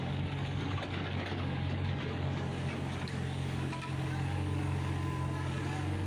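Excavator's diesel engine running steadily under working load while the arm digs and dumps soil.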